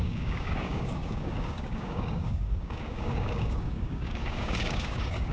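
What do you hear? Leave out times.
Wind buffeting the action camera's microphone along with the tyres of a downhill mountain bike rolling over a dirt trail at speed.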